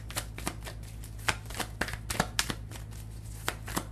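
A pocket-size tarot deck being shuffled by hand: a run of quick, irregular card clicks and flicks as the cards slide against each other before one is drawn.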